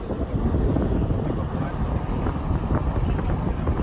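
Car driving along a rough rural road, heard from inside the cabin: a steady rumble of engine, tyres and wind, with a few light knocks and rattles in the second half.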